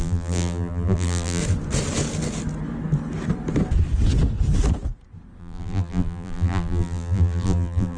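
Tissue paper rustling and cardboard boxes scraping and knocking as a sneaker is packed into its shoebox and the shoebox is handled with a mailing box, with a short lull a little past the middle.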